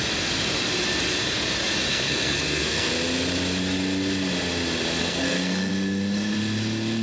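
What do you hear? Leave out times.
Freight train of tank cars rolling past: steady wheel and rail noise.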